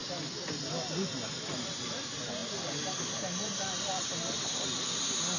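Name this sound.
steam locomotive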